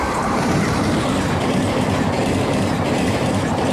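Howrah Duronto Express passing at full speed behind an electric locomotive: a steady, loud rush with the wheels clattering over the rail joints in the rapid, gunfire-like track sound.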